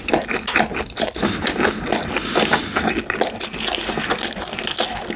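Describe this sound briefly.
Close-miked eating: wet chewing and smacking of soft pan-fried sausage and crab stick jeon and kimchi stew, with many small clicks of spoon and chopsticks.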